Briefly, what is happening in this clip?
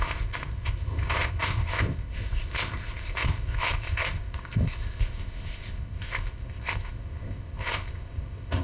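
Rubik's cube being turned by hand: fast runs of dry plastic clicks as the layers snap round, in bursts broken by short pauses.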